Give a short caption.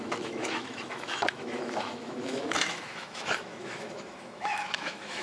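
Two dogs playing excitedly at a tetherball, whining and yipping.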